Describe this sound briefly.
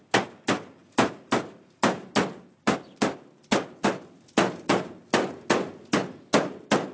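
Rubber mallet hammering a bed rail cap through a towel onto the side of a Ford F-250's truck bed, driving it into place.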